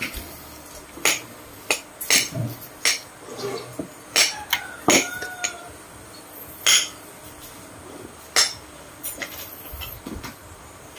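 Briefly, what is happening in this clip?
A metal spoon clinking against a ceramic bowl of fried instant noodles as someone eats: about a dozen sharp clinks at irregular intervals.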